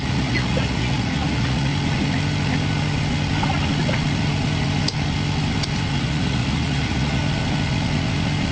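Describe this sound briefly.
Steady roar of a propane forge burner running, even in level throughout, with a few faint sharp ticks over it.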